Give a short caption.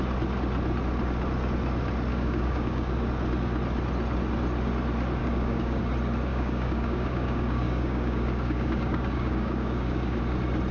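Diesel engine of heavy earthmoving equipment running at a steady speed, a constant low drone with no revving.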